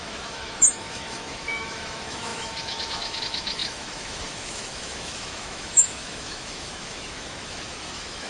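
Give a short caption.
Birdsong ambience.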